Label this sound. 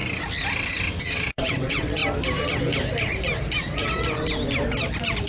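parakeet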